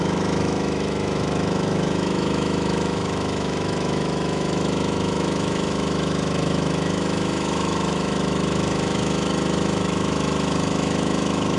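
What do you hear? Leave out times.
Fishing boat's engine running steadily at an even speed, with a fast, even pulsing in its low end.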